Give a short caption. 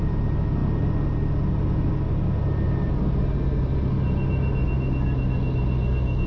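Agusta AW119's single Pratt & Whitney PT6B-37A turboshaft and main rotor running, heard inside the cockpit as a steady low rumble, with faint whines slowly falling in pitch as the engine is throttled back from flight idle toward ground idle and rotor speed drops.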